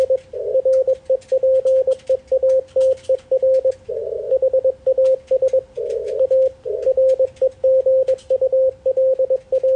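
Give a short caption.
Morse code (CW) from an Icom IC-746PRO transceiver tuned to the 80-metre band: a steady tone of about 550 Hz keyed rapidly in dots and dashes. Brief patches of band noise through the narrow CW filter fill some of the gaps between characters.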